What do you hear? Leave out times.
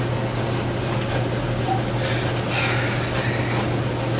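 Steady low hum of an air conditioner, with clothes and a fabric duffel bag being rustled and handled, and a few light clicks.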